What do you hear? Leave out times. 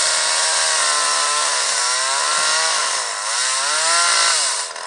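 Chainsaw idling.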